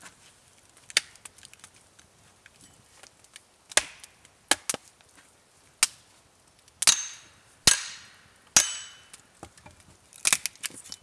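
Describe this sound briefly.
Axe splitting firewood rounds on a chopping block: irregular sharp chops and cracks of wood, a few of them ringing briefly.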